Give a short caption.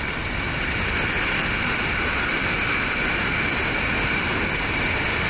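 Ocean surf breaking on a beach, mixed with wind buffeting the microphone: a steady rushing noise.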